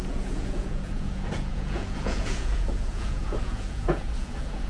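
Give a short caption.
Steady low rumble inside a Sprinter commuter train carriage, with scattered knocks and clacks from the carriage.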